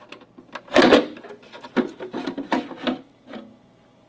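Plastic case of a Verizon CR200A 5G gateway being shaken and slid off its black internal chassis. A sharp double knock comes about a second in, then a run of plastic rattles and scrapes that stops shortly before the end.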